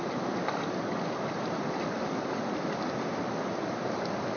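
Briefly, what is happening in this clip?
Steady rushing of river water, with a few small, light splashes from a dog wading through it.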